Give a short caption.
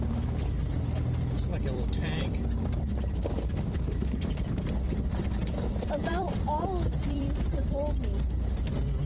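The 4x4's engine runs low and steady as the truck crawls through an icy, flooded creek.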